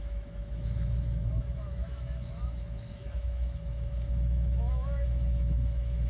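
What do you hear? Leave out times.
Rock-crawler buggy's engine running at low revs as it crawls up a rock ledge, its deep rumble swelling and easing with the throttle, under a steady thin whine.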